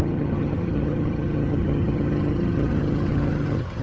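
Honda Super Cub 90's air-cooled single-cylinder four-stroke engine labouring up a steep grade in second gear at a steady pitch, then cutting out suddenly near the end as it runs out of power and stalls.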